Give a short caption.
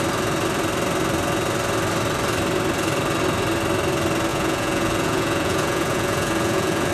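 Film projector running: a steady mechanical whirr with a constant hum that does not change.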